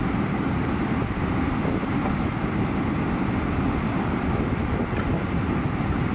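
Diesel engine of a Caterpillar 320D FM track-mounted forestry machine running steadily, its sound mostly low-pitched and even.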